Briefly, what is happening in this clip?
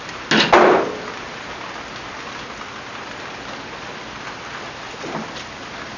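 Handling noise from working a rubber boot onto a steering rack at a workbench.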